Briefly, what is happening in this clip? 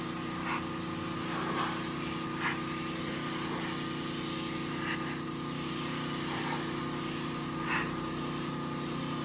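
A small engine running steadily.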